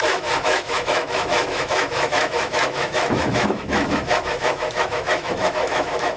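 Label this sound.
machete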